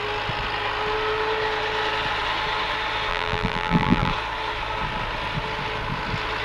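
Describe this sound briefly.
NH Dabang 85 tractor's diesel engine running steadily under load as it pulls a disc harrow through the soil, growing louder as the tractor approaches.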